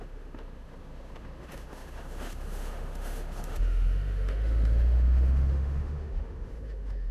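A Lada Vesta station wagon driving past on a dirt track. The engine and tyre rumble builds to its loudest as the car passes close, about four to six seconds in, then eases as it drives away.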